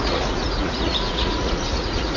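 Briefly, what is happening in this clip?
Birds chirping.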